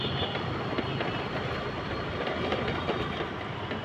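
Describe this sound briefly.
City street traffic: a steady din of engines and road noise.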